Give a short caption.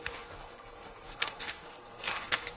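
Bible pages being turned and rustled while looking for a passage: a handful of short papery rustles spread through the stretch, over a faint steady hum.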